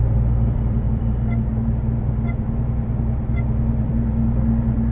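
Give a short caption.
Heavy truck's diesel engine droning steadily inside the cab at road speed.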